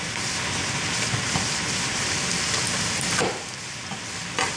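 Steady sizzle of celery and onions frying in bacon grease in a pot. A sharp knock of a chef's knife striking a plastic cutting board comes about three and a half seconds in, with a lighter knock about a second later, as a garlic clove's root end is cut off.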